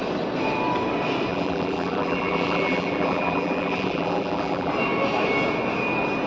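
Steady shopping-mall interior ambience: a constant noisy wash with faint tones drifting in and out.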